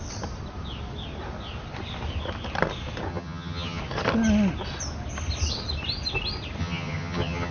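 Background birds chirping, many short high falling calls, over a steady low rumble. A single click about three seconds in, and a brief, louder low falling sound a little after four seconds.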